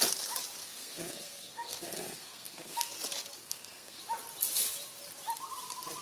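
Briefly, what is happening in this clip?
Dry leaf litter crackling and rustling as macaques shift and clamber on it, in many small irregular crackles.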